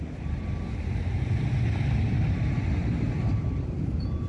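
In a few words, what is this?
reversing alarm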